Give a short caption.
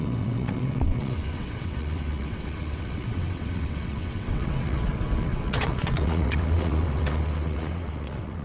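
A low, steady rumble like a car engine running.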